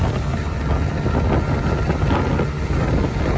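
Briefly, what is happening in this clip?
Mondial Wing 50i 50cc fuel-injected scooter engine running steadily at cruising speed, around 52–54 km/h and close to its top speed on the flat, with wind rushing over the microphone.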